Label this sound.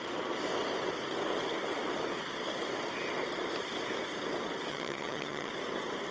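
truck engine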